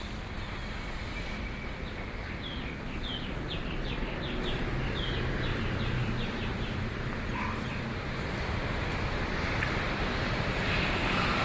Xinxing Rd., Taipei City - walking on the Road
walking on the Road, Traffic Sound, Birdsong, Dogs barking